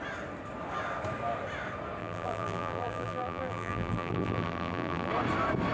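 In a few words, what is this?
ambience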